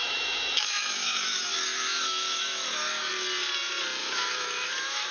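Makita circular saw cutting through plywood. Its motor whine drops in pitch as the blade bites into the wood about half a second in, then wavers under the load of the cut.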